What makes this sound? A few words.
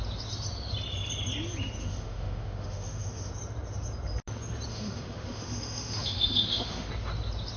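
bird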